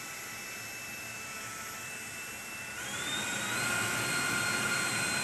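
Schubeler 93mm HST carbon-fibre electric ducted fan running at part throttle with a steady high whine. About three seconds in, the throttle goes up and the whine steps to a higher pitch and gets louder. It drops back to the lower pitch near the end.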